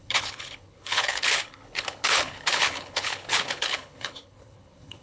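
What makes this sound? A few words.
beads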